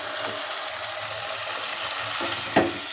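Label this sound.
sizzling tadka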